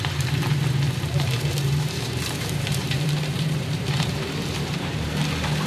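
Methi paratha frying on a hot tawa, a steady sizzle of oil with many small crackling pops.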